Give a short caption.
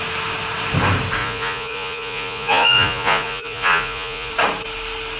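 A 1996 Olimpia Chiodatrici T30 pallet nailing line running.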